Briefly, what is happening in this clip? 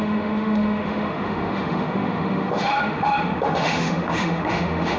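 Metal spatula scraping and clinking against a frying pan as cooked minced pork is tipped out onto a glass plate.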